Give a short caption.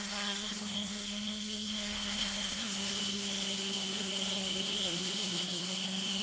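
Electric motors and propellers of an FPV drone, heard from the camera on board.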